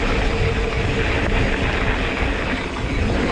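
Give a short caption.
Wind buffeting a ride-along camera's microphone during a mountain-bike ride, a steady rushing rumble with a heavy low end.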